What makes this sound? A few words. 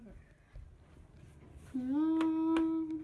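voice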